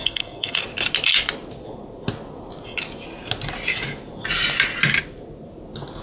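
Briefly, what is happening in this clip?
Small plastic clicks and scrapes of snap-on MagiClip doll dresses being pulled off and small plastic dolls being handled and set down.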